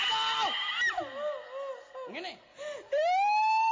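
Loud shouted cries through a stage microphone. There is a held cry at the start, then wavering calls, and from about three seconds in a loud yell rises and holds at a high, steady pitch.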